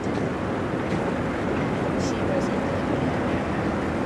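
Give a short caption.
Wind buffeting the microphone over waves washing on the shore, with a faint steady hum underneath.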